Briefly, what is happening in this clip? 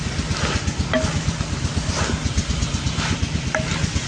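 An engine runs steadily in the background with a rapid low thudding.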